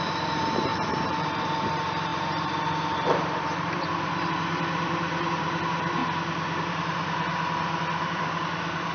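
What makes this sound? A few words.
diesel engine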